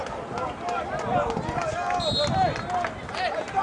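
Several people shouting and calling out, words indistinct, with a short high whistle blast a little over halfway through: a referee's whistle blowing the play dead.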